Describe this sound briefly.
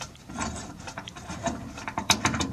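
Irregular small metallic clicks and scrapes of a wrench loosening the nut on a whole-house humidifier's water-line fitting.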